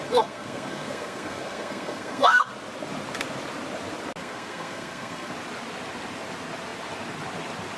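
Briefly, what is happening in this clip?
Shallow stream flowing steadily over rocks.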